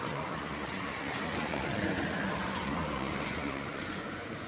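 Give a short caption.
Street traffic: cars passing on the road.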